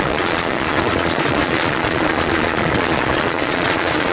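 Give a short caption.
Steady rain falling on a forest hut and on the wet, puddled ground around it.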